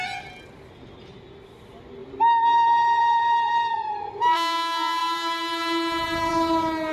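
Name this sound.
electric locomotive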